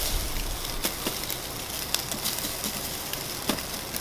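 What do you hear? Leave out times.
Chicken thighs sizzling on a wire grill over hot charcoal, a steady sizzle full of small crackles and pops.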